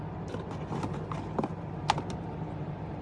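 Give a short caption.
Trading cards being slid into plastic sleeves: scattered light clicks and ticks.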